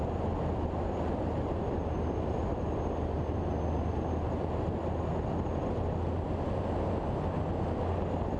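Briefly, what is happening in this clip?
A car driving at an even pace: a steady low engine drone under road and wind rumble, with no sharp changes in level.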